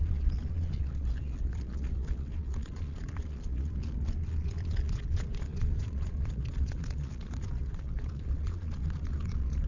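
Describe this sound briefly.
Several rabbits chewing and crunching crisp leafy greens and stems.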